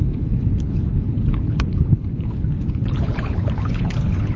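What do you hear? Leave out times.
Steady low rumble aboard a small outrigger fishing boat, with scattered light knocks and clicks.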